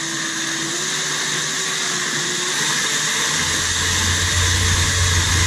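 Cordless drill running at low speed, its motor whine stepping up in pitch as the trigger is squeezed, while a 1/8-inch bit cuts through a boat's fiberglass gunwale. A deeper rumble joins about three and a half seconds in.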